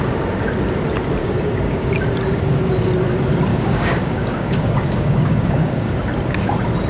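A small, shallow grassy stream flowing, its water running steadily over the bed with a few faint ticks and splashes.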